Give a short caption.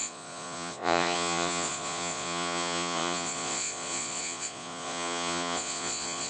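Chain links clink.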